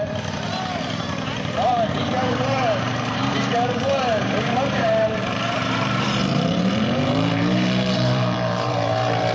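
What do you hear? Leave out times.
Rock bouncer buggy's engine revving hard on a steep dirt hill climb.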